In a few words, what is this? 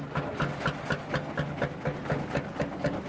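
engine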